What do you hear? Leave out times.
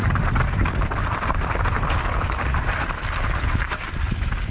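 Wind buffeting the microphone of a helmet or chest camera while a mountain bike rolls down a loose-rock trail, with tyres on gravel and a few sharp knocks.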